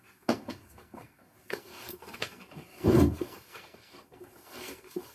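Knocks and clunks of a wooden helm console and Seastar rotary helm being handled as the steering wheel is cranked to wind the steering cable into the helm gearbox. Sharp knocks about half a second in and again about one and a half seconds in, then a heavier thump about two and a half seconds in.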